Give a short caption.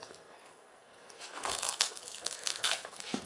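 Black plastic wrapping on a parcel crinkling and tearing as it is cut and pulled off by hand.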